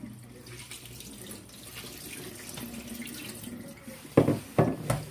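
Tap water running steadily onto stinging nettles in a stainless-steel colander in a metal kitchen sink as they are washed by a gloved hand. Three sharp knocks come near the end.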